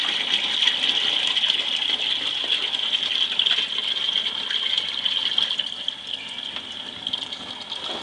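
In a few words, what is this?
pouring water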